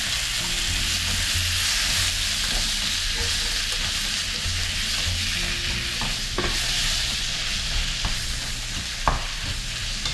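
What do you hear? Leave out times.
Sliced onion, tomato, paprika and shiitake sizzling in hot butter and olive oil in a frying pan over high heat, stirred with wooden chopsticks.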